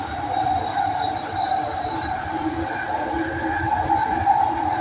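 AirTrain JFK car running along its elevated guideway, heard from inside the car: a steady rumble from the running gear with a whine held in several tones, growing slightly louder.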